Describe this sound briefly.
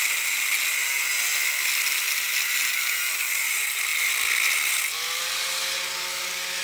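Electric angle grinder cutting into the old metal post of a basketball hoop set in concrete: a high grinding screech over the motor's hum.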